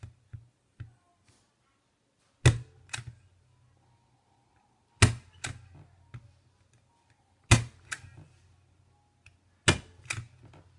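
Swingline desktop stapler driving staples through folded polypropylene filter fabric: sharp clacks in pairs, one pair about every two and a half seconds, four staples in all.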